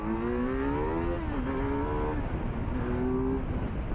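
Kawasaki Z900's inline-four engine under hard acceleration. Its pitch climbs, drops at an upshift about one and a half seconds in, climbs again and drops at another shift about two and a half seconds in, then pulls steadily before easing near the end.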